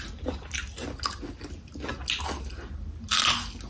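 Close-up chewing of a mouthful of rice, with fingers scraping and picking the last of the food together on a ceramic plate in short, irregular clicks and scrapes. A louder brief rasping noise comes about three and a half seconds in.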